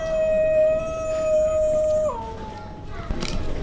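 A jackal howling: one long call held at a steady pitch, dropping lower a little over two seconds in and fading out soon after.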